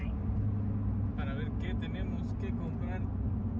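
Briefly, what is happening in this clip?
Steady road and engine drone inside a moving car's cabin.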